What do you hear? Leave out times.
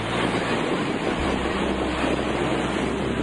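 Steady rushing noise of wind buffeting the microphone, mixed with ocean surf, with a low rumble underneath.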